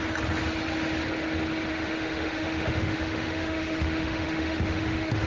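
A steady mechanical hum with a basketball bouncing on a hardwood court: a few dull thuds in the last two seconds.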